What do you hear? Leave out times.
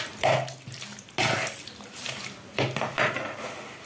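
Metal spoon stirring chicken fillet pieces in marinade in a plastic bowl, with several sharp knocks of the spoon against the bowl between quieter scraping and wet stirring.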